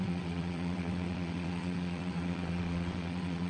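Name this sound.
machine hum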